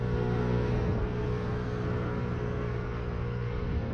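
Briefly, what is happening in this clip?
Small motorcycle's engine running at a steady speed while riding, heard from the rider's helmet camera, with a steady rush of wind and road noise.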